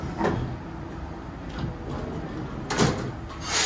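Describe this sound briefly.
Randen tram at a station platform.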